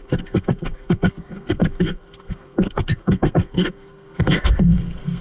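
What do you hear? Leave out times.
Cleaver chopping tomatoes on a wooden cutting board.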